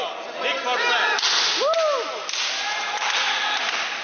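Cloth jiu-jitsu belts lashing a man's bare back in a belt-whipping gauntlet after his promotion: a quick run of sharp cracks that grows denser about halfway through. Men yell and whoop over the cracks.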